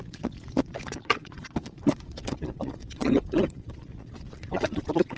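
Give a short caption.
Raw sea urchin being broken open and eaten.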